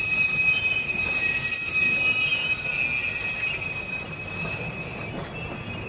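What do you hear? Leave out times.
Steel wheels of slow-moving passenger coaches squealing against the rails.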